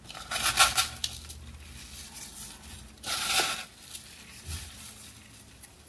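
Salt pinched from a plastic bowl and sprinkled over raw vegetables: two faint, short gritty rustles, about a second in and again at about three and a half seconds.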